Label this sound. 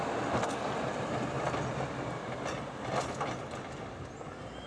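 wheel loader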